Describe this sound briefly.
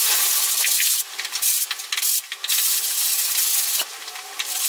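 Hand-held polystyrene float rubbing over fresh plaster in repeated circular strokes, a scratchy hiss that comes in runs with short breaks.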